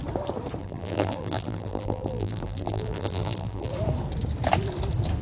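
Anchor chain clinking and rattling in short, irregular metallic clicks as it is hauled by hand into an inflatable dinghy to recover a mooring anchor, over a steady low rumble.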